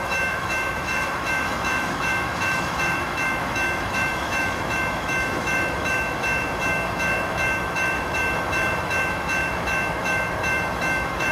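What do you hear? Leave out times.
Canadian Pacific diesel freight locomotive and its train approaching with a steady rumble and a steady high whine.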